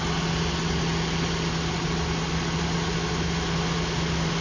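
A 2007 Ford Econovan's 1.8-litre petrol engine idling steadily, heard close up from the open engine bay.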